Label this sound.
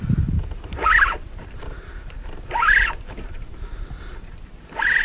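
kayak pedal drive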